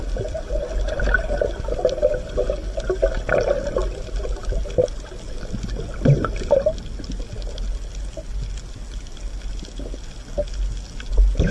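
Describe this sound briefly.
Underwater sound picked up by a submerged camera: a constant deep rumble of water moving over the housing, with gurgles and scattered sharp clicks.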